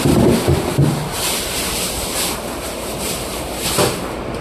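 Wood fire crackling in a small metal camp stove: a few soft pops in the first second and one sharp crack about four seconds in, over a faint hiss.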